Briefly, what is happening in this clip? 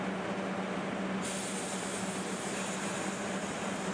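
New York City Subway R142 train running on the elevated line.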